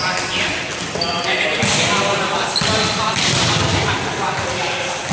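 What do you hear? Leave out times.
Volleyballs being struck and slapping on the court floor again and again in a large indoor hall, with players' voices calling out indistinctly between the hits.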